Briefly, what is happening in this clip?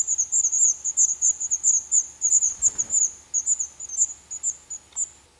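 Black redstart nestlings begging in the nest.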